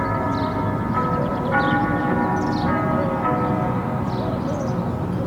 Rede, Vila Marim, Portugal Mapa Sonoro do Rio Douro Douro River Sound Map